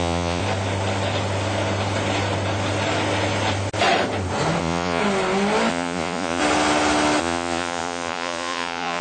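BMW 320 STW touring car's four-cylinder racing engine, heard from inside the cockpit. It idles steadily, then after a brief break about halfway through it is revved up and down repeatedly as the car pulls away slowly.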